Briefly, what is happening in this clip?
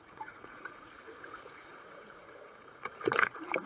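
Water splashing and sloshing as a freediver moves at the surface of a cave air pocket, picked up by a camera at the waterline.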